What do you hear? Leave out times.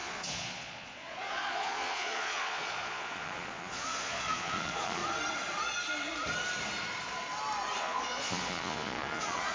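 Youth ice hockey in a rink: spectators talking and calling out over the play, with a few sharp thuds of the puck and players hitting the boards.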